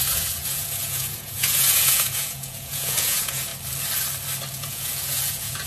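Dried herb sprigs crackling and rustling as they are crushed and rubbed between the hands, the brittle leaves crumbling onto a cloth towel. Loudest a little past a second in.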